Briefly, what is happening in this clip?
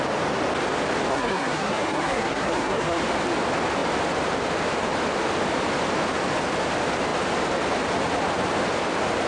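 Fast-flowing floodwater of the Jizera river in flood, rushing and churning through a flooded street: a loud, steady rush of water.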